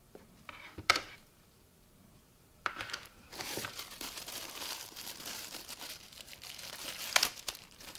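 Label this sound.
packaging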